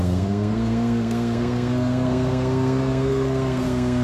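Off-road 4x4's engine revved up and held at high revs as it pushes through deep mud, steady in pitch, with the revs starting to fall right at the end.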